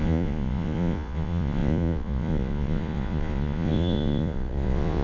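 Kawasaki ZX-10R superbike's inline-four engine running loud, its pitch rising and falling several times as the throttle is worked.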